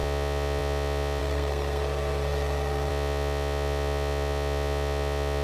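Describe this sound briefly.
Steady electrical hum: a low drone with several higher steady tones above it, unchanging and with no speech.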